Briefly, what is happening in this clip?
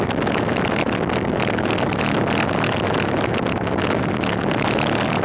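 Steady wind rush buffeting a bicycle-mounted camera's microphone, mixed with the rumble of tyres rolling over a dirt road.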